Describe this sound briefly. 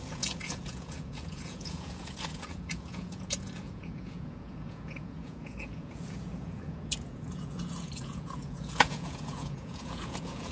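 Person chewing and munching food close to the microphone, with scattered small clicks and crunches over a low steady hum.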